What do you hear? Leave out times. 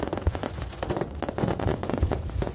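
Fireworks going off in a dense, continuous barrage: many rapid bangs one after another with no pause, several aerial shells bursting at once.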